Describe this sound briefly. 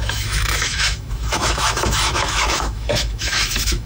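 Sheets of double-sided patterned paper faintly rustling and rubbing against each other as they are handled and leafed through.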